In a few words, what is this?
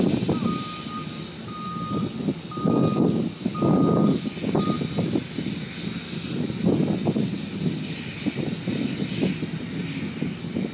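backup alarm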